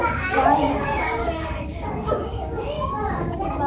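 Young children's voices talking and calling out, high-pitched and overlapping, without clear words.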